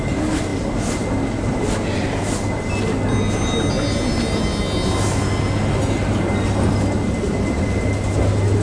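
Otis Gen2 machine-roomless elevator running: a steady low hum with a thin high whine as the car travels, and scattered light clicks.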